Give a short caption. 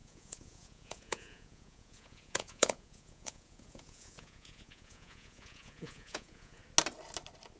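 Syrian hamster gnawing on a pen.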